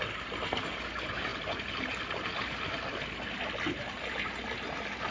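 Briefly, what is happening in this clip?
Steady trickling and splashing of water in a concrete recirculating fish tank, with many small pops and clicks at the surface.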